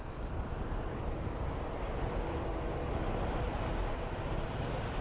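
Motorcycle ridden at steady speed: a constant rush of wind on the microphone over the running engine.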